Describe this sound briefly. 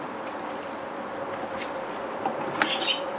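Small garden birds chirping.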